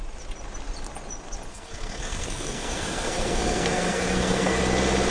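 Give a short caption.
Vehicle pulling away and gathering speed on the road.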